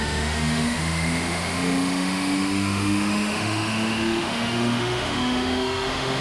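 Built twin-turbo 6G72 V6 of a Mitsubishi 3000GT VR4 with straight-pipe exhaust, pulling hard on a chassis dyno with its revs climbing. A high whine rises steadily in pitch alongside it.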